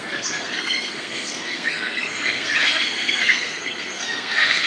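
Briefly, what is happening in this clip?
Chorus of many tropical rainforest birds calling at once: a dense, continuous tangle of short chirps, squawks and squeals overlapping throughout.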